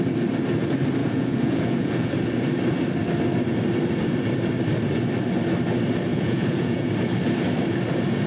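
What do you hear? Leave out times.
DB class 101 electric locomotive hauling Intercity coaches along the platform.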